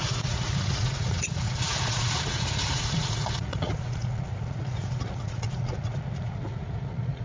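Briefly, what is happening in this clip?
Mutton and fenugreek curry sizzling in a pot while it is stirred with a spatula.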